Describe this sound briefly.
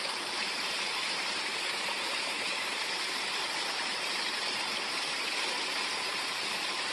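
Creek water rushing steadily down a small rocky waterfall, an even, unbroken splashing.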